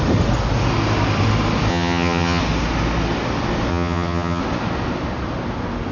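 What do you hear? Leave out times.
Road traffic noise.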